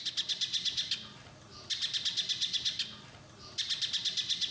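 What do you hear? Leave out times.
A little spiderhunter singing.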